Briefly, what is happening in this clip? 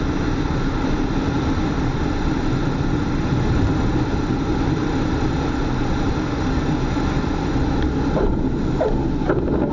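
Small single-engine propeller plane's engine running steadily at low power.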